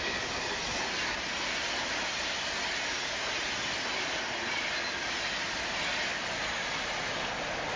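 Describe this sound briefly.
Diesel locomotives, Class 47 type, passing close at speed: the engines run loudly and the wheels clatter over the rails, steady throughout.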